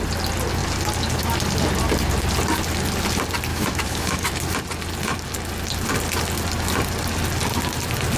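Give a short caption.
Sliced onions, ham and beef frying on a flat steel griddle, sizzling, with tongs clinking against the metal.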